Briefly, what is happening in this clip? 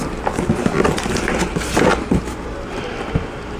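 Scissors cutting and scraping along the taped seam of a cardboard parcel.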